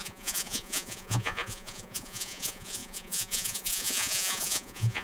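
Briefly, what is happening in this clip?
Foil trading-card pack wrapper being torn open and crinkled by hand, in irregular crackles.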